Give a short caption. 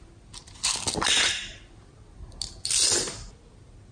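Small plastic containers of slime add-ins handled close up.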